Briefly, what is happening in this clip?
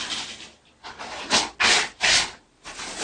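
Cat litter being scooped in a litter box.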